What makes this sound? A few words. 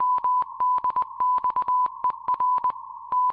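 beep tone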